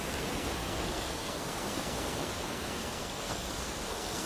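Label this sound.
ambient noise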